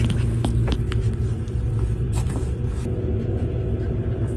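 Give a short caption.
Shih Tzu puppies panting and scuffling as they mouth a plush toy: scattered small scratches and rustles over a steady low hum.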